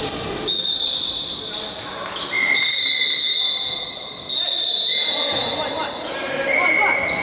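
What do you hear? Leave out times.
Basketball game in an echoing sports hall: the ball bouncing on the court, with players' voices and shouts throughout.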